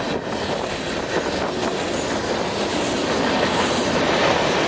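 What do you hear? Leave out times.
Freight train of tank cars rolling past close by: a steady rumble and clatter of steel wheels on the rails.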